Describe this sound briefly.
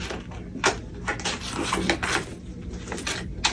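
Small scissors snipping through paper in short, irregular cuts, with the paper rustling as it is turned.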